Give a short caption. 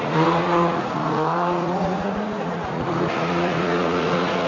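Several rally car engines, among them a Renault Twingo's, racing past together, revving up and falling back through the corners, their pitches overlapping.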